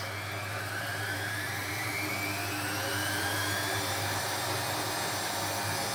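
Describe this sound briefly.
Hotpoint WF250 front-loading washing machine spinning its drum between rinses.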